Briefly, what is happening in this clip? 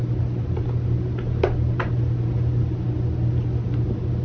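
A cat pawing at a crocheted toy mouse, making a few light taps and clicks.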